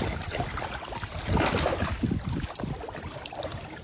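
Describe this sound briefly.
Many fish thrashing and splashing at the surface inside a net as it is drawn in, a continuous churning of water with louder surges of splashing several times.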